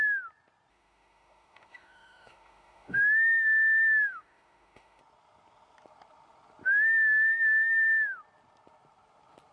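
Three long, level whistled notes, each just over a second and dropping in pitch at the end, spaced a few seconds apart, in the pattern of a black woodpecker's drawn-out 'kleee' call.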